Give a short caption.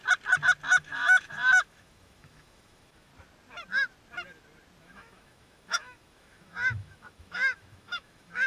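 Canada goose honks and clucks from a hunter's goose call: first a fast run of clucks.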